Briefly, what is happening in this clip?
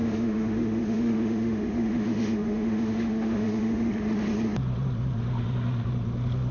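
Bass boat's Yamaha outboard motor running at a steady low cruising speed, a constant hum with water and wind hiss.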